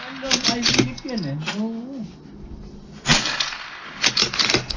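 A rifle shot about three seconds in, ringing briefly after the crack, just after the tail of another shot at the very start. About a second after the shot come several quick sharp cracks and clicks.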